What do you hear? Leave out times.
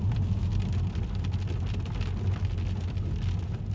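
Heavy rain pattering on a car's windscreen and roof, heard from inside the moving car over a steady low road rumble, with many small drop ticks.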